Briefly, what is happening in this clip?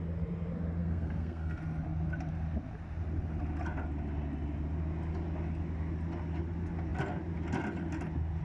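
Kubota KX161-3 mini excavator's diesel engine running steadily under hydraulic load as the boom and arm are worked, its note dipping briefly a few times.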